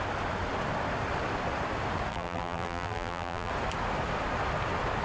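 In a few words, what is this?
background noise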